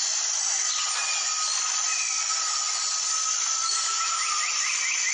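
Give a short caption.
Outdoor ambience of insects and birds chirping: a steady high insect buzz that pulses regularly.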